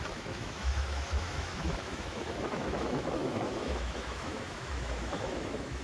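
Wind gusting across a phone microphone in low rumbling buffets, over a steady wash of gentle surf breaking on a sandy shore.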